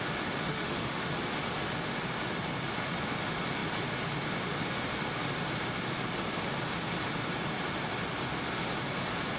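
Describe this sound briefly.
Steady drone of an aircraft in flight, heard from on board: engine and airflow noise at a constant level, with a faint steady whine above it.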